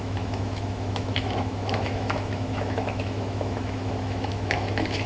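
Small, irregular clicks and crackles from a cooked rock lobster's tail shell as it is handled and the meat is pried out by hand, over a steady low hum.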